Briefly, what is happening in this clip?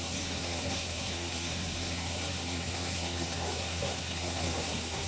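Feed grinder grinding whole ear corn, cobs and all, running steadily at full load with a constant low hum and no change in pace.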